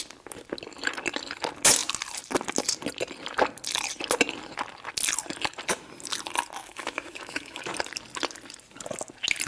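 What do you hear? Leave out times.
A person chewing chili cheese fries with melted cheese and sour cream: repeated soft crunches and mouth sounds of eating.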